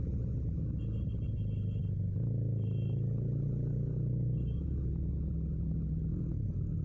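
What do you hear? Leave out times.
Yamaha MT-07's parallel-twin engine running in low gear at city-traffic speed, its pitch rising and falling several times as the throttle is opened and closed and gears are changed.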